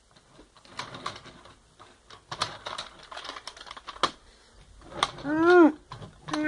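Hard plastic toy robot figures clicking and clattering as they are handled and set on a wooden desk. Near the end, two short hums that rise and fall in pitch are louder than the clicking.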